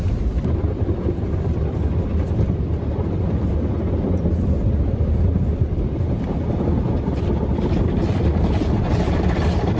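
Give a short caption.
Automatic car wash heard from inside the car: a loud, steady rumble of the wash machinery and water on the body.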